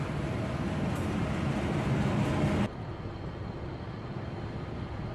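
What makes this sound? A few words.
train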